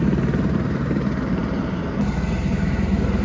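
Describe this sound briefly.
Aircraft engine running on an airport apron.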